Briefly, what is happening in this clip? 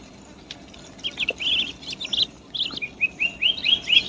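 Muscovy ducklings peeping as they feed on grain.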